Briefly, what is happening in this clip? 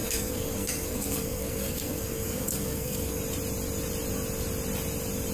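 Steady hum with a constant tone, under a scatter of small clicks and smacks from someone eating noodles with chopsticks.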